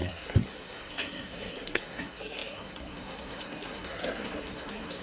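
Dull knocks of hands handling a cutting tool in the tool post of a Traub A32 automatic lathe, the loudest about half a second in, followed by a few light metal clicks.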